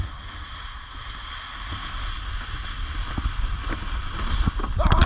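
Plastic sled sliding fast over snow: a steady scraping hiss with wind on the microphone and low bumps, growing louder, and ending in a loud burst of noise as the sled hits something and the rider goes down into the snow.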